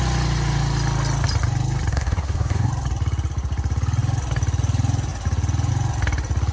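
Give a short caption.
Motorcycle engine running while being ridden.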